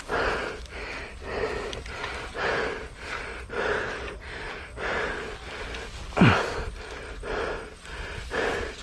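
A man breathing hard and rhythmically, about one breath a second, with the effort of poking at branches overhead with a long bamboo pole; a short falling grunt about six seconds in is the loudest sound.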